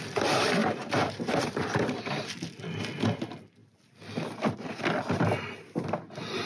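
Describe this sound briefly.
Plastic bubble wrap and a cardboard model-wagon box being handled.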